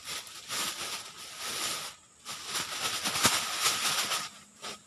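Crackling, rustling noise close to the microphone, in two stretches of about two seconds each with a short pause between them.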